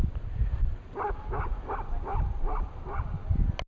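A dog barking six times in quick succession over a low rumbling noise.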